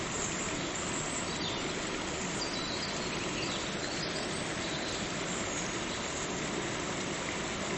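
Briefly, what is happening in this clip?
Waterfall and river water rushing steadily in an even, unbroken roar.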